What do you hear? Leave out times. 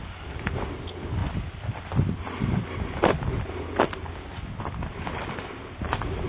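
Footsteps on a dirt path with camera handling noise.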